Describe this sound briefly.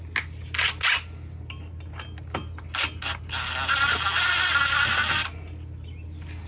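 Several sharp clicks as a cordless screwdriver's Torx bit is fitted into the brake rotor's set screw.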